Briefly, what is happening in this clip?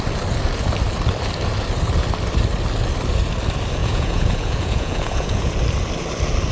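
Wind rumbling on the microphone over a steady splashing rush of water from a pond's spray fountain.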